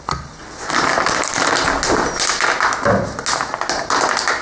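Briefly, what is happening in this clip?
Clear plastic packaging crinkling and crackling as it is handled and opened.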